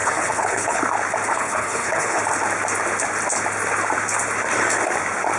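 Samoyed dog eating from a plastic bowl: irregular wet chewing and smacking, several small clicks a second.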